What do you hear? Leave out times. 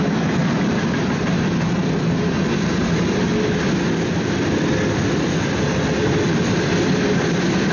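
Cars of a CSX mixed freight train (boxcars, tank cars and hoppers) rolling past close by: a loud, steady rumble of steel wheels on the rails that holds even throughout.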